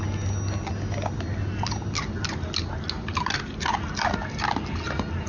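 Blue heeler cross dog licking and nibbling with its mouth at its paws, a quick irregular run of wet clicks and smacks starting about one and a half seconds in and stopping about a second before the end.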